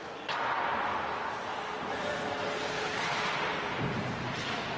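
A single sharp crack from the hockey play about half a second in, echoing through the ice arena, followed by a steady background of rink and crowd noise.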